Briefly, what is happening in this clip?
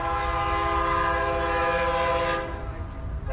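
An approaching Amtrak GE P42 diesel locomotive sounding its multi-chime air horn in long blasts, with a short one just before the last long blast, the pattern sounded for a grade crossing. The horn and a low rumble grow louder as the train nears.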